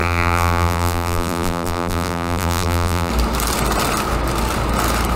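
Light crinkling and rustling of thin clear plastic packaging bags being pulled off a plastic figure by hand, over the steady low hum of an air conditioner.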